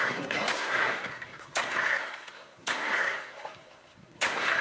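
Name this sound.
shotgun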